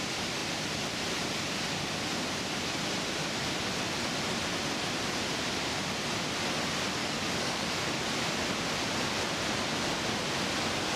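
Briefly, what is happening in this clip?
Glacier-fed waterfall rushing through an enclosed rock gorge inside the mountain.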